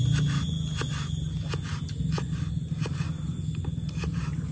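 Large kitchen knife slicing a shallot on a wooden chopping board: a run of light, sharp taps, about two to three a second, over a steady low hum.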